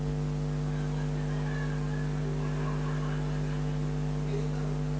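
Steady electrical mains hum, unchanging, with faint indistinct sounds beneath it.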